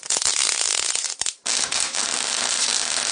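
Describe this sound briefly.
A low steady hum.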